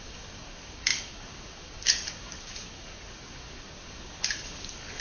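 A few short, sharp clicks of small cable parts being handled and fitted by hand, the loudest about one and a half seconds in, over a faint steady high-pitched tone.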